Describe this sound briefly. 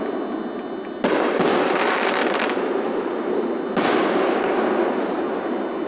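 Aerial fireworks going off.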